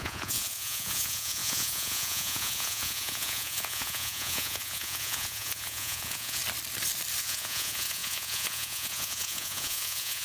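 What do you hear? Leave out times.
Diced beef steak cubes and sliced onions sizzling steadily in hot oil in a non-stick frying pan.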